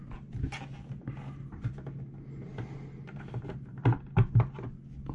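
Plastic enclosure of a Toshiba Canvio external hard drive being pried and handled with plastic pry tools: scattered light clicks and taps of plastic on plastic, with three louder clicks about four seconds in. A low steady hum sits underneath.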